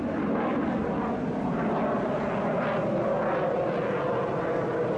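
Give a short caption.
Dassault Rafale C fighter's twin M88 jet engines running loud and continuous as the jet manoeuvres, the noise wavering up and down in pitch.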